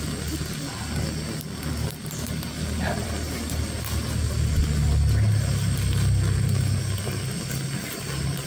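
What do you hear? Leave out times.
Insects keeping up a steady high-pitched drone.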